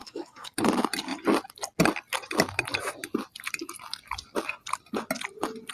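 People chewing mouthfuls of noodles close to a clip-on microphone, with many short, irregular crunches and mouth noises.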